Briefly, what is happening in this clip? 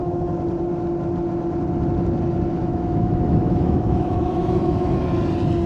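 Molecula FPV M7 drone's motors and two-blade propellers droning steadily in fast forward flight.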